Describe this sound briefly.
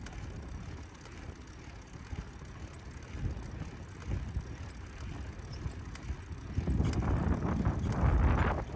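Wind and road rumble on the microphone of a handlebar-mounted camera on a moving bicycle, a steady low rush from the air and the tyres on cracked pavement.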